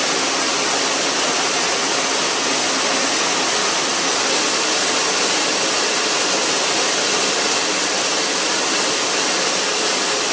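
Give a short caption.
Rice mill machinery running: a steady, even rushing noise with a faint hum under it and no distinct beat.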